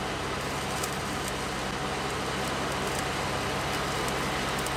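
Stick welding arc crackling and sizzling steadily as a 7018 electrode is run uphill on steel.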